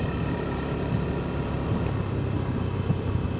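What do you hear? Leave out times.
Motorcycle engine running steadily while riding along a road, heard from on board, with a few short louder thumps along the way.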